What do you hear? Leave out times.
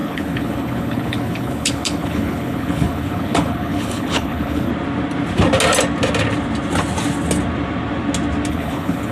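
Kitchen work at a stainless steel sink.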